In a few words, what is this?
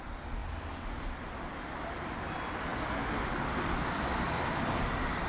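tram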